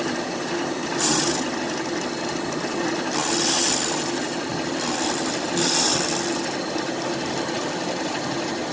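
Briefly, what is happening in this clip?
Milling machine with an end mill cutting the combustion chamber of a cast-iron Ford Kent cylinder head. The spindle runs with a steady hum while the cutter scrapes the iron.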